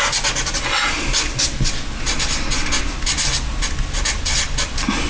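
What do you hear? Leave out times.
Felt-tip marker writing on paper in many short, scratchy strokes.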